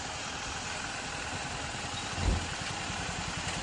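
Freshly overhauled Renault Kwid three-cylinder petrol engine idling steadily and quietly on its first run-in after the rebuild, sounding nicely silent. A brief low thump about two and a half seconds in.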